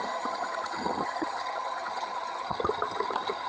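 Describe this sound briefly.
Underwater ambience heard through a camera housing.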